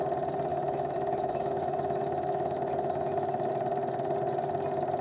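8mm cine projector running, a steady motor whir with a rapid, even clatter from the film-advance mechanism.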